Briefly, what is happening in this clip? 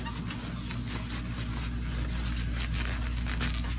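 Paper towel rustling and rubbing as a metal hand-mixer beater is wiped clean, faint over a steady low hum.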